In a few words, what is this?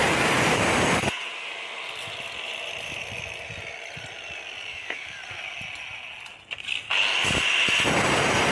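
marble cutter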